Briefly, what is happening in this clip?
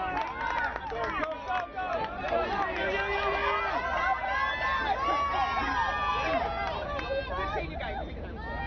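Many voices shouting and calling over one another, fairly high-pitched: girls' lacrosse players on the field and the spectators at the sideline.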